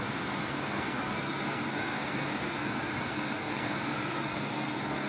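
New Holland 8070 combine harvester running steadily under load as it cuts standing crop. The engine hum is mixed with the noise of the header and threshing machinery.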